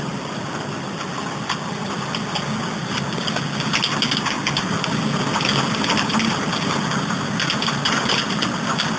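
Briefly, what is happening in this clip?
Hailstorm with heavy rain: a steady rush of downpour.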